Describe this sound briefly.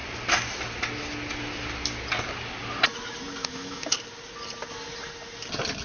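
Hydraulic floor jack being pumped by its long handle to lift a car.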